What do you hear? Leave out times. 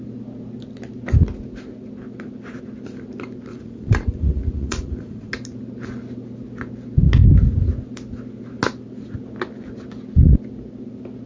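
Utility knife blade cutting the small tabs that hold laser-cut plywood model parts in their sheet: scattered sharp clicks and cracks, with soft low thumps as the sheet is handled on a padded cloth. A faint steady low hum runs underneath.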